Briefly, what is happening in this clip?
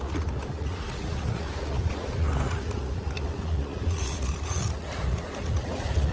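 Wind buffeting the microphone on a boat at sea.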